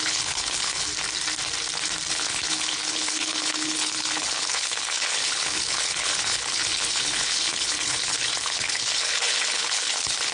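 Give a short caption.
Chicken drumsticks frying in hot oil in a stainless steel pan: a steady dense sizzle and crackle, with occasional sharper pops.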